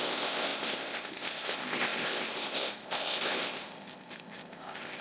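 Crinkly clear plastic bag being pulled off a squishy toy: a dense, crackling rustle. It is loudest for the first three to four seconds, then eases.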